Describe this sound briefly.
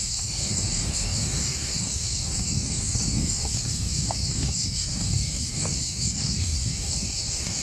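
A chorus of cicadas in a steady, high-pitched, unbroken buzz, with footsteps on a road low underneath.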